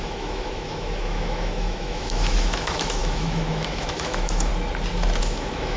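Typing on a computer keyboard: irregular key clicks that start about two seconds in and come in short runs.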